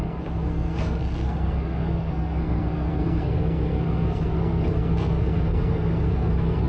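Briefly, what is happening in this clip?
Steady low machine drone of a running engine or motor, growing slowly louder, with a few faint sharp knocks from work on the wooden hull.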